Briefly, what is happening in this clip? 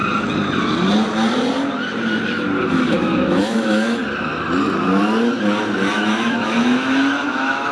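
Competition cars revving hard through a slalom, their engine notes climbing and dropping again and again with throttle blips and gear changes, with tyres squealing and skidding on wet tarmac.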